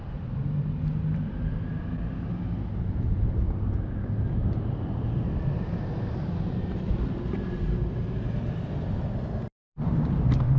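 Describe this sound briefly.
Road traffic.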